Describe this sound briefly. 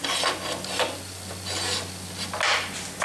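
Steel lead screw of a South Bend 9-inch lathe being slid into place through the apron and its bearings.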